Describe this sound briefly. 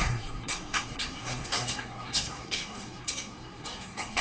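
Close-miked eating of fried chicken: a run of crunching bites and chewing, with chopsticks and dishes clicking.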